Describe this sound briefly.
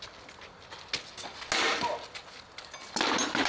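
Swords striking wooden shields in a sparring bout.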